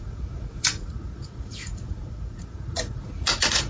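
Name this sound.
paper handling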